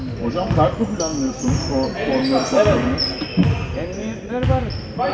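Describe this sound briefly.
Basketball being dribbled on a wooden gym floor during a game, with players' and bench voices calling out in the echoing hall.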